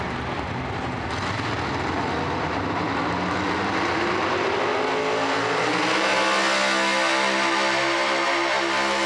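Outlaw 4x4 pulling truck's engine revving up, its pitch climbing over a few seconds, then held at high revs as the truck drags the weight sled down the dirt track.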